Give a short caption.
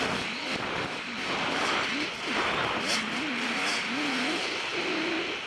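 KTM 250 EXC two-stroke dirt bike engine pulling along a trail, its note rising and falling quickly as the throttle is worked, over steady wind noise on the helmet microphone.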